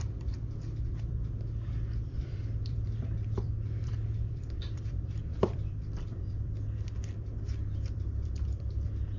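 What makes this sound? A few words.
kitchen handling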